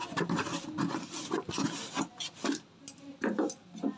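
Kitchen handling noise: irregular short rubs and scrapes with a few light knocks from utensils and cookware.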